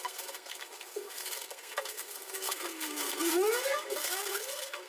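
Plastic bag crinkling with small clicks and knocks as clothes are packed into it. About three and a half seconds in, a short wavering cry slides up and down in pitch; it is the loudest sound here.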